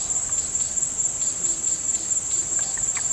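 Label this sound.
insects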